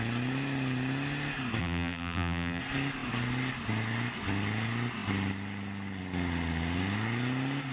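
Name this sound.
diesel ute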